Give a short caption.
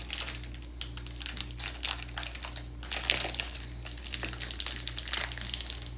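Plastic packaging crinkling and rustling in irregular bursts as small kit parts are handled and a packet is picked at with the fingers.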